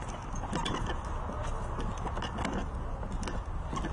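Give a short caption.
Rumbling handling noise from a strapped-on camera as its wearer moves. Sharp clicks and knocks come at irregular intervals.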